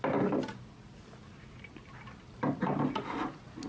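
Starbucks tumblers being handled and shifted on a wooden shelf: two short rubbing, scraping bursts, one just after the start and one about two and a half seconds later.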